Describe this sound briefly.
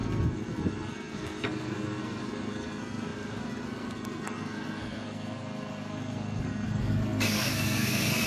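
Steady low machine hum made of several steady tones.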